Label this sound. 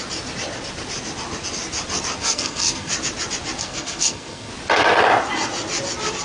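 paintbrush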